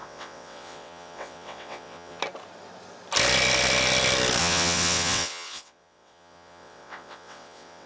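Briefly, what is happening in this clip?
Milwaukee M12 FUEL CIW12 brushless half-inch impact wrench on full power, hammering car wheel nuts loose in five bursts.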